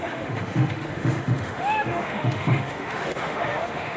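Indistinct voices of people talking over a steady background hiss, with no words clear enough to make out.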